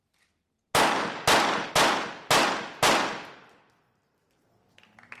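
A rapid-fire series of five .22 Short pistol shots, about half a second apart, each trailing off in a short echo. Clapping starts near the end.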